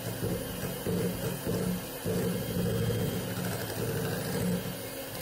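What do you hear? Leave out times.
Electric hand mixer running steadily, its twin wire beaters whisking a thick cheesecake mixture in a glass bowl.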